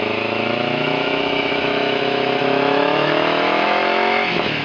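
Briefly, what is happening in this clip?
2008 Kawasaki Ninja 250R's parallel-twin engine through a Hindle slip-on exhaust, revved on the stand: a few quick throttle blips.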